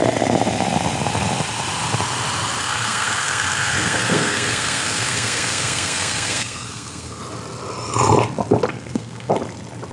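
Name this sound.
soda pouring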